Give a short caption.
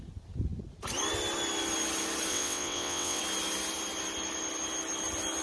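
A few low knocks.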